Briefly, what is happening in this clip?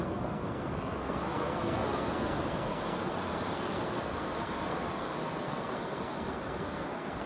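Ocean surf washing in over rocks.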